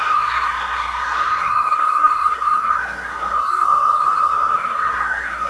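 A crowd of teenagers cheering and screaming, many high-pitched held cries overlapping, with one long held shriek in the middle.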